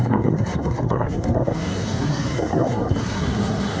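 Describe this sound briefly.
A car driving along the road at speed: a steady engine hum with road and wind noise.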